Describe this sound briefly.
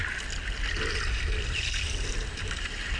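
Kayak paddle blades dipping and pulling through the river water in a few soft splashes, over the steady wash of water along the hull and a low rumble on the camera microphone.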